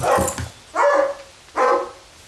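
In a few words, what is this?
dog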